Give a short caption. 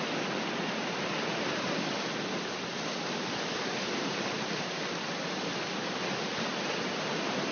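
Muddy floodwater of a flash flood rushing and churning in whitewater past an undercut road edge: a steady, unbroken rush of water.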